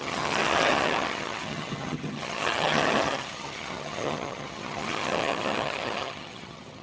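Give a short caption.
Small sea waves breaking and washing up on a sandy beach.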